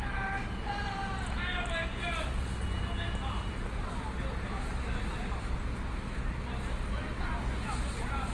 in the park, Traffic Sound, Aircraft flying through, Jogging game, Binaural recordings, ( Keep the volume slightly larger opening )Zoom H4n+ Soundman OKM II
15 February 2014, 15:30